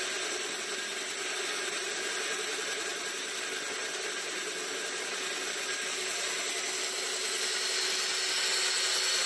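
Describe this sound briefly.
Power-driven line-boring bar turning steadily in the windmill head's cast-iron gearbox, cutting out the bull gear bearing bores oversize. It is a steady machine drone with a held tone.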